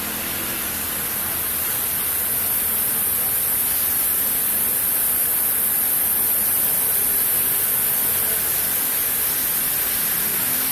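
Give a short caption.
Steady, even background noise with a constant high hiss and a faint low hum; no distinct calls, knocks or other events stand out.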